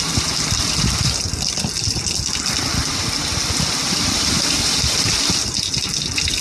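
Water pouring and splashing over a metal gas grill's lid and control panel, a steady hissing splash with scattered patter, and low thuds near the end.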